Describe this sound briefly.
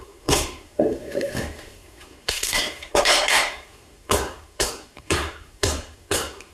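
An axe chopping into the edge of a wooden handle blank, hewing it down to a marked outline.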